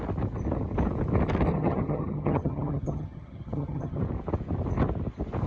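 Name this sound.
wind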